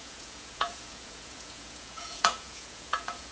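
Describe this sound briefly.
Wooden spoon knocking and scraping against a frying pan while cooked onion and celery are scraped out of it: about five sharp, irregular knocks, each with a brief metallic ring.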